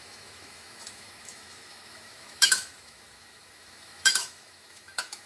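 A spatula knocks against the wok while stirring the curry: a few sharp clanks, the loudest about two and a half seconds in and again a second and a half later, then two lighter taps.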